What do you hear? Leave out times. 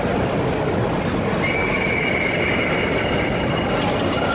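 Steady background hubbub of a busy indoor mall hall.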